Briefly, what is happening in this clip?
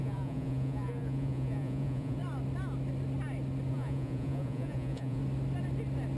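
Small propeller plane's engine and propeller droning loudly and steadily, heard from inside the cabin, with a constant low hum.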